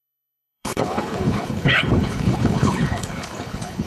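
Silence for almost a second, then outdoor sound at a dog agility ring: background voices mixed with a small dog's short calls, the highest and clearest about two seconds in.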